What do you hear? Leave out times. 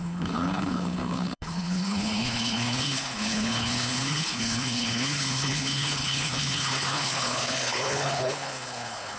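Small dirt bike engines running and revving, their pitch rising and falling again and again as the bikes speed up and slow down, at times two bikes heard together.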